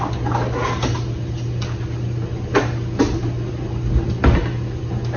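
Irregular light clicks and knocks as kitchen utensils are rummaged through in a drawer, over a steady low hum.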